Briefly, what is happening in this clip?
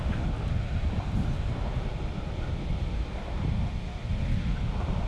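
Ram Power Wagon pickup driving along a dirt and gravel track: a steady low rumble of engine and tyres on the gravel.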